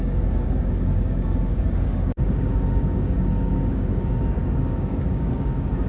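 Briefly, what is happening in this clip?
Steady cabin noise inside an Airbus A321neo in climb.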